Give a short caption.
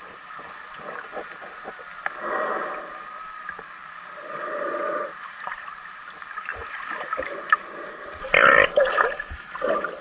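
Muffled water sloshing and gurgling, heard underwater through a camera's waterproof housing. It comes in irregular surges.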